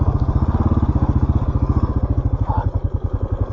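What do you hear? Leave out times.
Suzuki DR650's single-cylinder four-stroke engine running at low trail speed, its pitch rising and falling as the throttle rolls on and off.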